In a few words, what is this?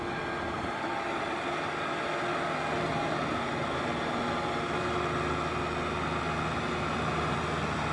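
tractor engine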